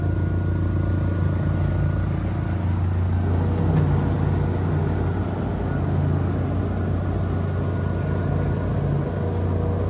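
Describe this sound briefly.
Concrete pump truck's diesel engine running steadily.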